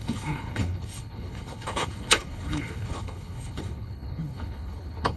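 Plastic front grille of a Volkswagen Golf being pushed and tapped into place by hand: a few sharp plastic clicks and knocks, the loudest about two seconds in, over a low steady hum.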